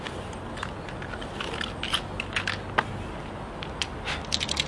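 Dice rattling in a hand and tumbling onto asphalt in a street dice game: scattered sharp clicks, a single sharp knock about three seconds in, and a quick run of clicks near the end.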